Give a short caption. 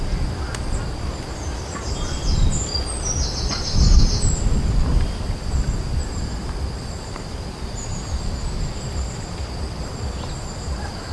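Steady, high-pitched insect drone holding one pitch throughout, with scattered faint bird chirps above it and a low rumble that swells and fades at times.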